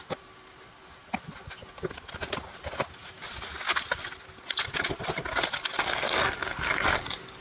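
Scissors snip a few times at a mail package. Then bubble wrap and plastic packaging crinkle and rustle as they are handled and pulled apart, busiest in the second half.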